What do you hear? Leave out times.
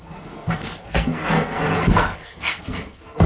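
Irregular knocks, thuds and clatters of a plastic garden dump-cart bin and its steel frame being flipped over and handled on a concrete floor, with a voice now and then.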